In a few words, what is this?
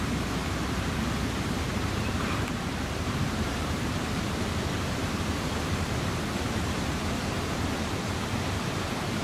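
rushing noise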